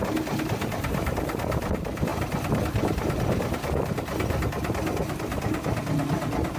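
A boat's engine running steadily with a busy, rhythmic mechanical clatter.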